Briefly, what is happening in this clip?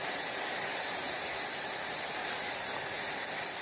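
Heavy downpour: a steady, dense hiss of rain pouring onto corrugated metal carport roofs, unbroken throughout.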